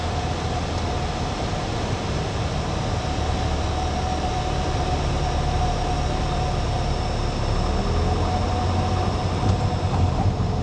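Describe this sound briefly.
Piper Cherokee 180's four-cylinder Lycoming engine and propeller running steadily, heard inside the cabin with a hiss of air and rolling noise over the engine's low drone.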